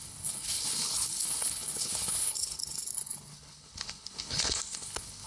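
A domestic cat making a soft, purr-like vocalization, then several sharp clicks about three and a half to four and a half seconds in, the loudest of them near five seconds.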